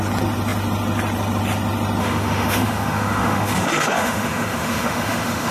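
Diesel engines of a JCB 3DX backhoe loader and a Mahindra 475 DI tractor running steadily with a low hum, with a brief louder clatter about three and a half seconds in.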